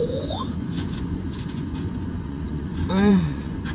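Steady low rush of a car's heater blowing on full, with faint crunches of a taco being chewed. A pleased rising 'mm' opens it, and about three seconds in comes a falling 'oh my'.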